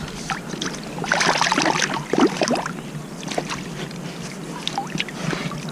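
Small, irregular water splashes and sloshes as a hand handles a trout in a landing net in shallow water, with a busier burst of splashing about one and a half seconds in.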